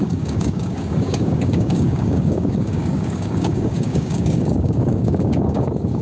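A fishing boat's engine running steadily, driving a rope-hauling drum as the net line is wound in. Sharp clicks and knocks come at irregular moments over the engine.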